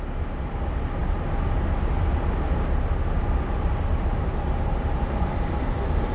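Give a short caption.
Cessna 172 cabin noise in flight: the single piston engine and propeller drone steadily with a constant hum, mixed with airflow rush.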